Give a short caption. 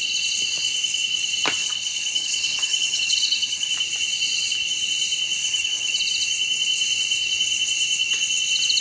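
Night chorus of crickets and other insects: a steady high-pitched trill.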